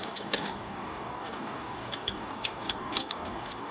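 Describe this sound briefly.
Scattered sharp clicks and small metallic clinks of hand tools being handled at the concrete balusters, over a faint steady background hum.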